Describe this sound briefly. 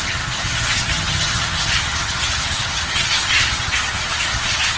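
Steady rain falling in a thunderstorm.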